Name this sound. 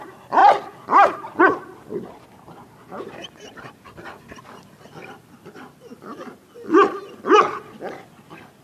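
dog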